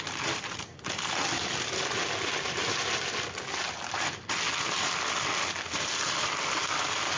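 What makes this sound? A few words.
plastic bag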